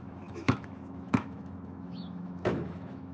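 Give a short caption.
Basketball being dribbled on a concrete driveway.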